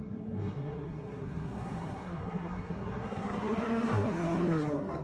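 Car engine running under load, its note climbing and growing louder, then dropping sharply in pitch near the end as the car passes close by.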